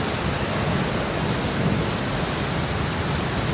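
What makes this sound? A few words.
thunderstorm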